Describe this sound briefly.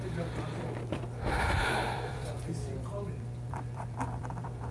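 Acrylic paint marker tip dabbing and scratching on paper in many small, light strokes, over a steady low hum.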